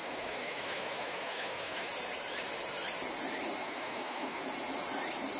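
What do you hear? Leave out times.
Steady high-pitched chorus of insects.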